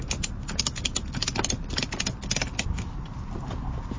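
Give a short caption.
Ratchet tie-down strap being tightened.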